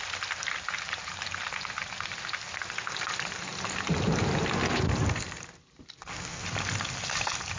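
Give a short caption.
Hot oil sizzling and crackling around two whole fish deep-frying in a pan, with frequent sharp pops of spattering oil.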